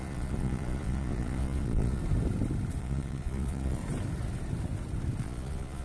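Wind rushing over the microphone on a moving motorbike, over the bike's engine running: a dense, steady rush, heaviest in the bass.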